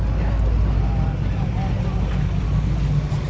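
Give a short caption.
Low, steady engine rumble of classic cars driving past at walking pace.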